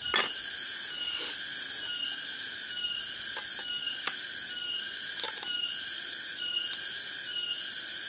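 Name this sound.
cooking pot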